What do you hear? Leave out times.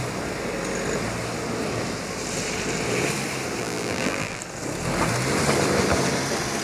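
Opel Astra's 1.6 petrol engine working under load as the car crawls up a muddy, rutted track, mixed with a steady hiss.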